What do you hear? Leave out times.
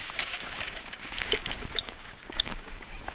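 ICE Adventure recumbent trike rolling down a rough dirt trail: tyres crunching over dirt, stones and roots, with the frame and drivetrain rattling in uneven surges as the ground gets rougher.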